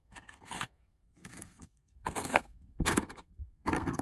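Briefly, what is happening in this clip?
Packaging handled by hand while an order is packed: about a dozen short, separate noisy bursts with near-silent gaps between them.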